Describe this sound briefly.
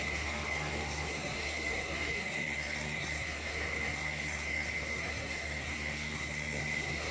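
Truck-mounted borewell drilling rig running steadily: a continuous low engine drone with a steady high whine over it.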